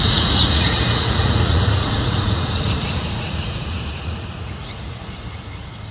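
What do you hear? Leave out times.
Recorded night-time nature ambience with a few faint high chirps from small creatures, fading slowly almost to silence as a track closes.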